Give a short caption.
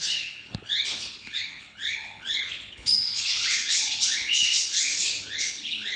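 Caged lovebirds and budgies chirping and chattering.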